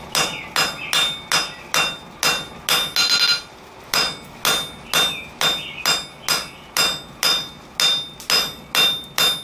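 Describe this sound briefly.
Hand hammer striking hot steel on an anvil.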